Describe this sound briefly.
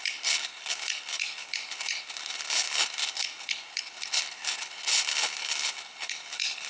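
A coin tapped against a quarter cupped tightly in the hand like a drum head.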